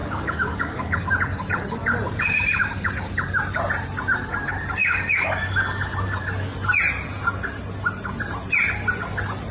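A group of carriquíes (green jays) calling in a tree: a continuous rapid chatter of short notes, broken by loud harsh squawks about two and a half, five, seven and nine seconds in.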